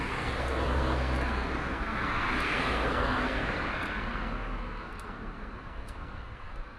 田洋村, Minsheng Rd., Baozhong Township - Small village
Traffic sound, Taiwan's famous late singer's hometown(Teng Li-Chun)
1 March 2017, ~13:00